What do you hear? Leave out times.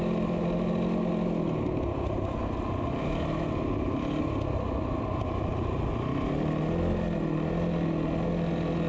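Small motorbike engine running under way. Its note holds steady for stretches.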